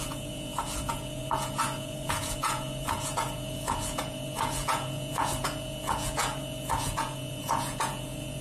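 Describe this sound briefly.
Kitchen knife cutting raw lamb into small cubes on a plastic cutting board.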